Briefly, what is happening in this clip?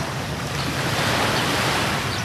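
Sea waves washing on a shore.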